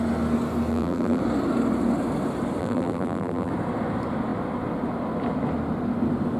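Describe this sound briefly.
Iyotetsu Moha 2000-class tram running slowly toward the listener on street track, with a low on-and-off hum over steady road-traffic noise.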